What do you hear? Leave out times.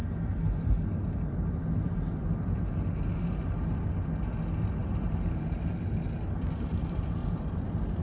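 Steady low rumble of road and engine noise inside the cabin of a car driving on a motorway.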